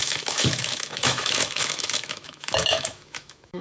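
Crinkling and rustling of packaging handled close by, then a single sharp clink a little after two and a half seconds in.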